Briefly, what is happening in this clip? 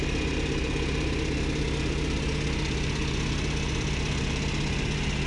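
North American T-28 Trojan's radial engine and propeller running steadily in cruise flight, heard from inside the closed cockpit as an even, unchanging drone.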